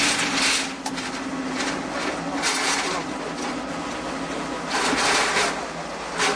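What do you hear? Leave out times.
Small propeller aircraft's piston engine running steadily on the ground, heard from inside the cockpit, with a wavering low hum.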